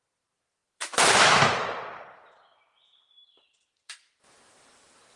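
A French M1786 light cavalry flintlock carbine fired once, loaded with a 15.9 mm lead round ball: a short snap, then a split second later the loud shot about a second in, its echo dying away over about a second.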